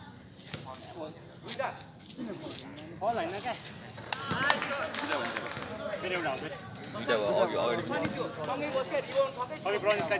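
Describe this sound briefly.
Spectators' and players' voices talking and calling out throughout, with a few sharp knocks.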